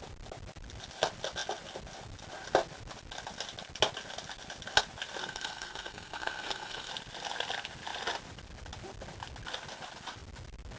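Perfume gift boxes in shiny plastic wrap being picked up and moved by hand: a few sharp knocks in the first five seconds, then a stretch of crinkling packaging.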